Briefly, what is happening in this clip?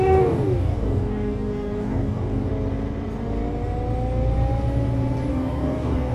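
Solaris Urbino 18 IV articulated bus, DAF diesel engine with Voith DIWA 6 automatic gearbox, pulling away.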